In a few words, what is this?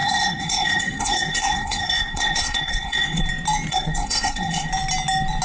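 cowbell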